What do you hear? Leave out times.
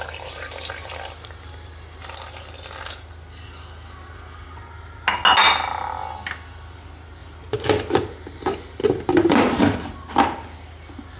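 A few faint sounds and sharp knocks and clicks.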